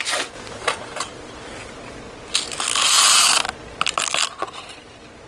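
A paper-foil instant coffee sachet crinkling and being handled, then freeze-dried coffee granules poured from it into a ceramic cup in a rattling rush of about a second, followed by a few sharp taps.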